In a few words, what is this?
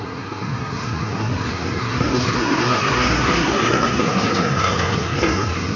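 truck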